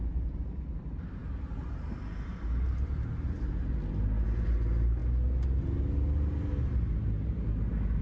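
Car engine and road rumble heard from inside the cabin while driving, getting louder about two and a half seconds in as the car gathers speed.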